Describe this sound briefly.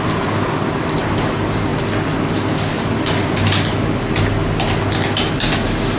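Scattered faint clicks and taps at an uneven pace, from a signer's hands meeting and her lips moving as she mouths words while signing, over a low steady electrical hum.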